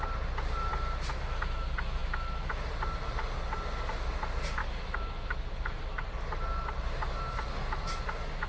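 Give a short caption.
Backup alarm beeping over and over at an even pace over the steady rumble of a semi truck's diesel engine as the truck reverses.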